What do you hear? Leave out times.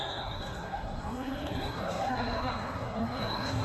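Wrestling bout in a large hall, with coaches and onlookers shouting. Several brief high-pitched tones cut through.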